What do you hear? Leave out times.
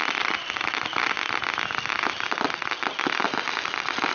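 Fireworks: a Saturn missile battery firing small rockets in quick succession.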